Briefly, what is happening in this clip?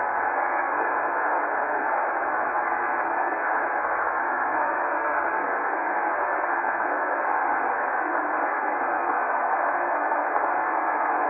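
Steady hiss of static from a Tecsun PL-990x shortwave receiver in lower sideband mode as it is tuned across empty stretches of the 80 m amateur band. The noise is narrowed to a voice-width band by the single sideband filter, and no station comes through.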